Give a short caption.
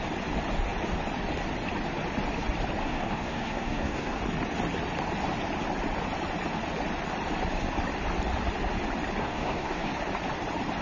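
A small creek running, a faint steady rush of water.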